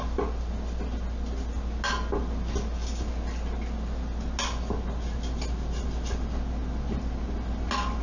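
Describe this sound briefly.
Wooden spoon scraping and knocking against the stainless-steel inner pot of an Instant Pot, deglazing browned bits from the bottom in chicken broth. The scrapes and clicks come irregularly, with a few sharper knocks spread through.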